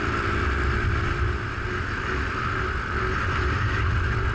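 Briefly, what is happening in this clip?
Small motorbike engine running steadily at cruising speed.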